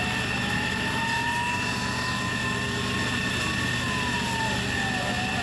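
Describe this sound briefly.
Fire engine siren wailing slowly.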